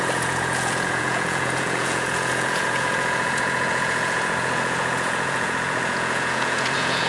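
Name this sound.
boat engine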